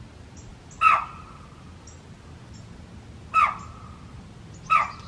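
Axis deer blowing an alarm: three short, sharp calls, about a second in, again past three and a half seconds and near the end, each with a brief ringing tone after it. The hunter takes it for a doe that has probably caught his scent.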